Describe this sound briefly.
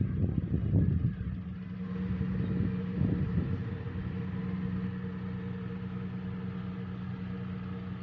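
Steady drone of a boat engine, a low hum with a higher whine above it, holding at one speed.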